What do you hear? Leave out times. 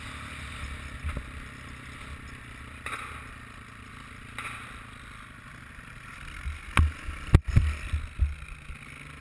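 Off-road dirt bike engine running steadily beneath a helmet camera while riding over rough, muddy grass, with wind rumble on the microphone.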